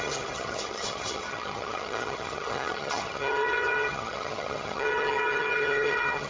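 A vehicle horn honks twice from outside: a short blast about three seconds in, then a longer one about a second later, over steady background noise.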